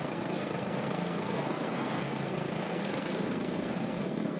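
Small go-kart engines of a pack of karts racing on the track, running together as a steady, even engine noise.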